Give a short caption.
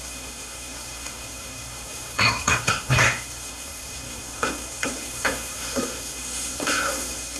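Wooden spatula stirring and scraping chopped onion and flour around a nonstick frying pan in short repeated strokes, over a faint sizzle of butter.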